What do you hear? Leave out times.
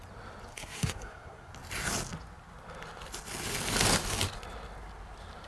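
Masking tape and masking paper being peeled off a shed vent and crumpled by hand, in irregular short bursts of tearing and rustling.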